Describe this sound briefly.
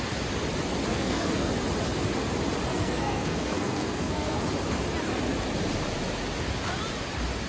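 River water rushing and churning white over rapids.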